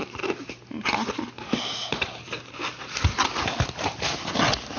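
Plastic and bubble-wrap packaging being rustled and crinkled by hand, with irregular crackles and a couple of sharp handling knocks.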